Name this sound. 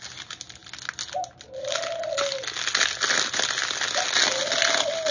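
plastic bag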